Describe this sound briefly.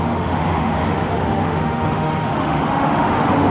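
Road traffic passing: cars swell and fade several times over a steady roadside rumble.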